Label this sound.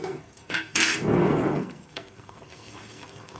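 cooking pot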